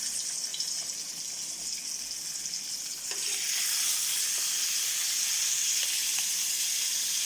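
Meat sizzling in hot oil in a pan as it browns, a steady hiss that grows louder about three seconds in.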